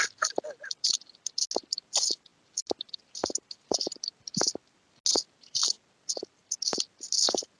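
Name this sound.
crackling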